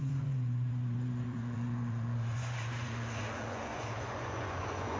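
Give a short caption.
ATR 72 twin turboprop on its takeoff roll: a loud, steady drone from the engines and propellers, dipping slightly in pitch.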